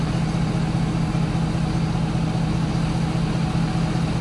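Steady, unchanging low hum with a light hiss above it, the kind of sound an idling engine or running machine makes.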